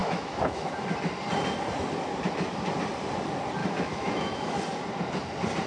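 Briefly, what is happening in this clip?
An E231-series electric commuter train running in close past the platform, its wheels clacking over the rail joints.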